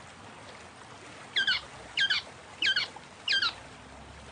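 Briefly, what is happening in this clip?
Birds calling.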